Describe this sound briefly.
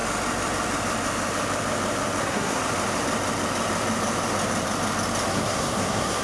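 Slow-moving diesel train passing close: the failed HST set, its leading power car 43160 going by, pushed from the rear by a Class 59 diesel locomotive. A steady engine drone.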